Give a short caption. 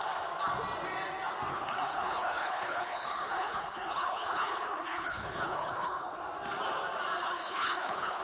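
Nanquan duilian fighters stamping, striking and landing hard on the wushu competition carpet: irregular heavy thuds, some in quick runs, with occasional sharp fighting shouts. All of it sits over the steady noise of a crowd in a large hall.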